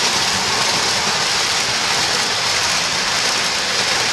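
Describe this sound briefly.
O scale three-rail toy trains running on tinplate track.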